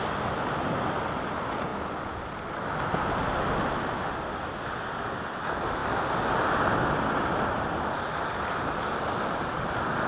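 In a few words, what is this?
ocean waves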